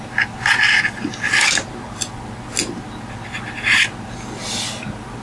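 Steel vernier caliper sliding and closing on a tablet's edge: faint metal scrapes and small clicks from the sliding jaw, a handful of short sounds spread through.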